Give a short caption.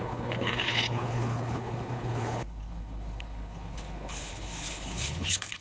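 Car door being opened and someone climbing into the driver's seat, with sharp clicks, knocks and jangling keys over a steady low hum.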